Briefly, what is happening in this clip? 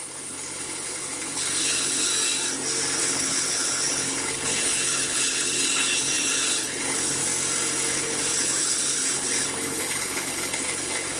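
Bench grinder motor running steadily while a steel bolt tip, held in locking pliers, is ground against the wheel into a cone shape.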